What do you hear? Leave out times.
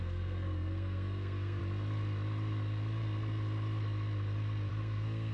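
Motorcycle engine running under load on a rough uphill dirt track.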